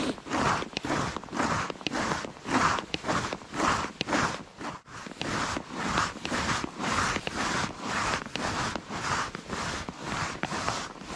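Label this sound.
footsteps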